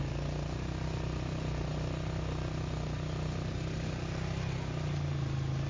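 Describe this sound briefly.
Quad bike (ATV) engines running while riding along a dirt track, the engine note rising and falling as the throttle is opened and eased off.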